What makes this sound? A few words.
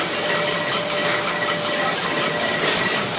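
power hammer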